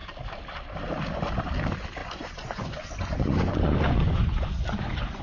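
Sea water sloshing and splashing against the hull of a small fishing boat, with wind on the microphone; the splashing swells louder about three and a half seconds in.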